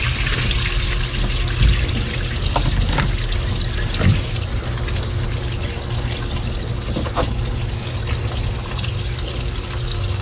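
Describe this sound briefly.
Hands handling rubber hoses and a string under a truck's hood: faint rustling and light clicks.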